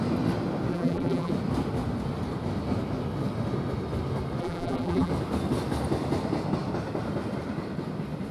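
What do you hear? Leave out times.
Eastbound intermodal freight train rolling steadily past, its cars' steel wheels clicking and rumbling over the rail joints.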